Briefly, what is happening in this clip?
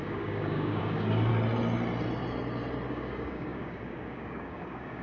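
Traffic at a city intersection: minibuses, cars and a small box truck driving past, a steady mix of engines and tyres.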